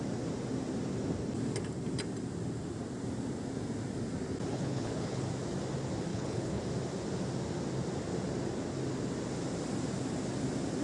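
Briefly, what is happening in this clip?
Steady wind buffeting the microphone over sea noise on a ship's open deck, with a low steady hum underneath.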